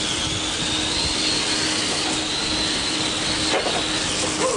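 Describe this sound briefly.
1:10 scale HSP Flying Fish electric RC drift car driving: its motor whines.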